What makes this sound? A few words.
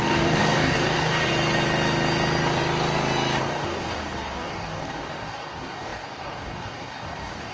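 sawmill engine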